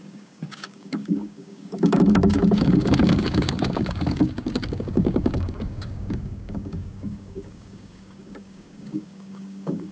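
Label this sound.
wind and water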